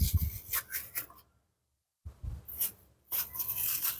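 Steel spoon scraping and scooping watermelon flesh out of the rind: a run of rough, rasping strokes with a short silent gap about halfway through.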